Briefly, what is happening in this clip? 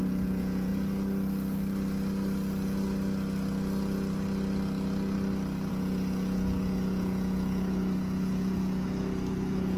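Engine of a sealcoat spray rig running steadily at constant speed, driving the pump that feeds the spray hoses: an even, unchanging drone.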